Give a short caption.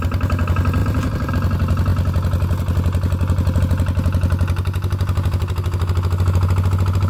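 Two-wheel walking tractor's single-cylinder diesel engine running steadily with a low, rapid chug while under load, pulling a trailer loaded with cassava over rough field soil.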